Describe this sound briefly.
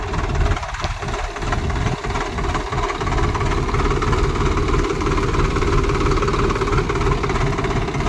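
Swaraj 744 XT tractor's three-cylinder diesel engine running steadily under load as it pulls a stone-weighted tillage implement through the field.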